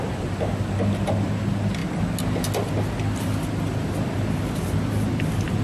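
A steady low hum with a few faint metal clicks from a pair of locking pliers clamped on a broken stud as they are worked, about the start and a couple more about two and a half seconds in.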